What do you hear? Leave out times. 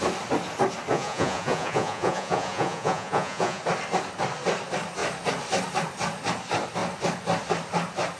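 Two-cylinder DR class 52 2-10-0 steam locomotive 52 1360-8 accelerating with a train: its exhaust chuffs come steadily faster, over a constant hiss of steam from the open cylinder drain cocks.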